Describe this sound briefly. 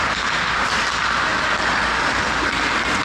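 Ice hockey play in an indoor rink: a steady hiss of skates and arena noise, with a few scattered sharp clacks of sticks and puck.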